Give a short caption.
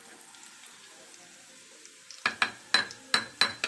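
Chopped garlic sizzling in hot oil in a nonstick frying pan while a wooden spatula stirs it, with many sharp clicks and taps.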